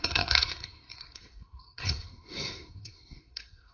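Close-up eating sounds: chewing a mouthful of cabbage and sausage soup, with wet lip smacks and a few sharp clicks. There are two main bursts, in the first second and again about two seconds in.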